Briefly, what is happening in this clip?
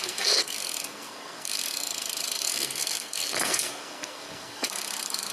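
BMX bike's rear hub ratcheting with a fine steady clicking as the bike coasts on asphalt. A few sharp knocks of the bike hitting the road during hop tricks break in.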